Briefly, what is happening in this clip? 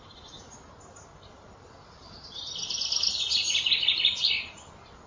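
Birds calling over a steady low background hum.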